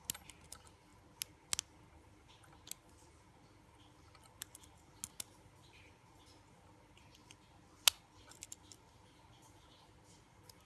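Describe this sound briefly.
Hook pick and tension wrench working the keyway of an Abus 64TI/50 padlock: scattered light metallic clicks and scrapes as the pins are picked, irregular.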